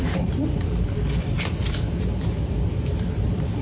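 Paper bills and laminated cards being handled and set down on a tabletop: scattered light rustles and taps over a low steady background hum.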